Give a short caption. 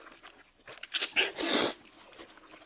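Close-miked mukbang eating sounds: chewing and crunching of food, with about eight louder slurps of wide noodles and soup spread through.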